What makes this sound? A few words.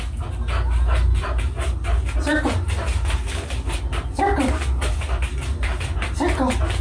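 dog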